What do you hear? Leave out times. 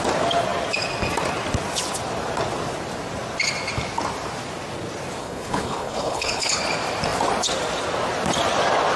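Tennis rally on a hard court.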